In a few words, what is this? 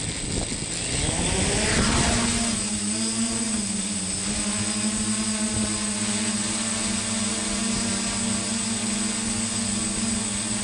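drone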